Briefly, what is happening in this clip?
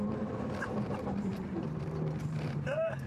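Renault Mégane 3 RS Trophy's 2.0-litre turbocharged four-cylinder heard from inside the cabin, pulling hard on a back road. Its pitch rises slightly.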